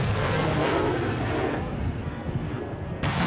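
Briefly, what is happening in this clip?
HIMARS rockets launching: the loud rushing noise of rocket motors firing off the launcher. It comes in three long stretches, each starting suddenly.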